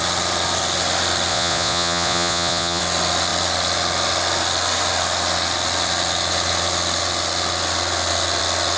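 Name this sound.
tractor engine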